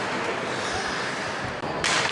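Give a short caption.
Ice hockey rink sounds.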